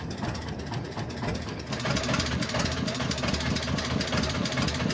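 Fishing boat's engine running steadily, growing louder about two seconds in with a fast, even beat.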